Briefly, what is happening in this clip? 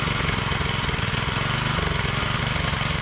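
Small single-cylinder gasoline engine of a pressure washer running steadily.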